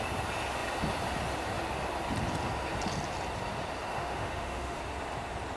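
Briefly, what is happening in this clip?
Horn of an Amtrak GE P42DC Genesis locomotive sounding the grade-crossing signal as the train approaches: long, long, short, long.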